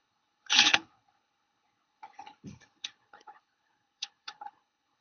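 A DSLR camera shutter fires twice, about a second apart, taking stop-motion frames. It is followed by a few faint, scattered small clicks and taps.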